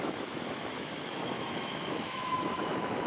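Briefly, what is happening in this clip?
Northern class 323 electric multiple units running through the station: a loud, steady rumble of wheels on rail with some clatter, and an electric motor whine that falls slowly in pitch as a train slows.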